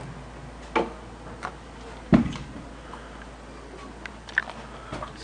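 KONE traction elevator answering a call: a few sharp clicks and knocks from its door and mechanism, the loudest about two seconds in, with lighter ticks near the end as the door opens.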